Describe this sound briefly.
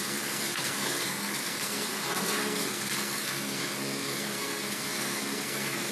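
Round-stick woodworking machine running steadily, its cutter head planing square wooden blanks into round shovel and broom handles, with a steady hum under the cutting noise and occasional sharp knocks of wooden sticks.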